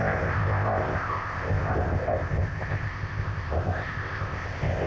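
Steady low drone of the diesel engines of the lifeboat and its launch tractor, working in the surf, over the rush of breaking waves and wind buffeting the microphone.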